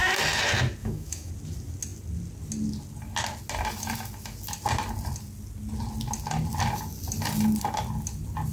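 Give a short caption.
Wooden skewer poking and scraping through melted candy-coated chocolates on a waffle iron's nonstick plate: irregular small clicks, crackles and sticky squishes.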